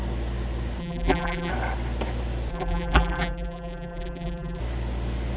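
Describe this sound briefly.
Steady low hum of an electric fan running.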